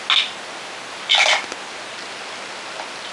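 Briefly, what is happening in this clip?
Plastic spoons and a plastic bowl being handled, clicking and clacking against each other: a few light clicks.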